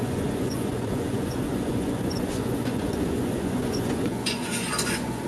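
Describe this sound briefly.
Programat dental ceramic furnace running with a steady mechanical hum.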